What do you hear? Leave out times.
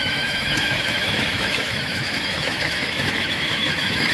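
Electric motors and plastic gearboxes of a children's battery-powered ride-on toy quad bike, giving a steady high whine while driving, over the rumble of its plastic wheels on paving stones.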